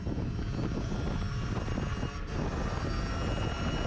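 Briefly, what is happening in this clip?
Dirt bike engine running under way on the road, steady and loud, with its note dropping briefly a few times, and wind rushing over the handlebar-mounted microphone.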